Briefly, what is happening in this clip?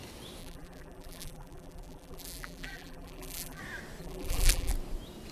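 Handling noise from a baitcasting reel while tangled line from a backlash is picked loose: scattered small clicks and rustles.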